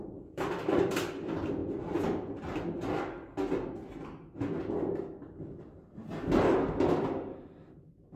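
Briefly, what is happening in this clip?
Tin snips cutting galvanized steel oval duct: a long run of close-spaced metallic snips and crunches, with two short pauses.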